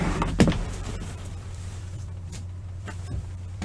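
A few light clicks and knocks from handling things on a table, the clearest about half a second in and just before the end, over a steady low electrical hum.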